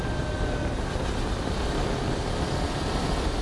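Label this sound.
motorcycle engine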